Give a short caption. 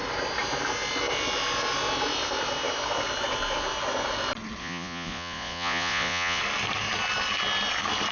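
Water gushing and splashing from a hose into a metal samovar. The rush of water runs loud and steady.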